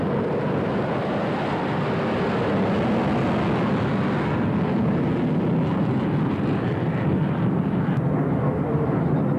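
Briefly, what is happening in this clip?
Military jet fighters flying overhead in formation.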